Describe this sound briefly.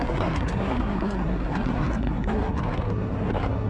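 Motorboat engine running steadily with heavy wind noise buffeting the microphone.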